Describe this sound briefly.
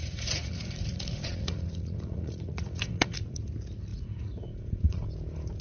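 Hands squeezing and patting wet mud around eggs: scattered soft squelches, pats and clicks over a low steady rumble.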